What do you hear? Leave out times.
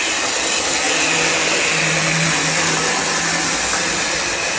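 Model railway locomotive running along the track.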